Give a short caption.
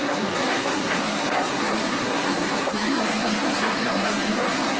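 Repeated light clacks and knocks of small wooden rolling pins on a worktable as dumpling wrappers are rolled out by hand, over a steady low hum.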